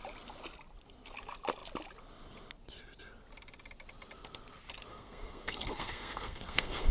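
Spinning reel being cranked, a fine rapid clicking about halfway through. This is followed by louder rustling and scraping of grass and handling from about two-thirds in as a caught roach is landed in the bank grass.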